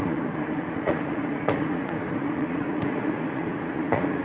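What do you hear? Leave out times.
Indian Railways passenger coaches rolling past a platform: a steady rumble and hum, with the wheels clacking over rail joints in pairs.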